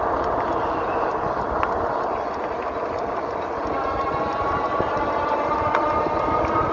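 Riding a pedal-assist e-bike: steady wind rumble on the microphone and tyre noise on pavement. A faint electric-motor whine rises slightly in pitch over the second half.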